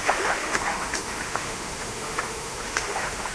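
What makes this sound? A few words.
birds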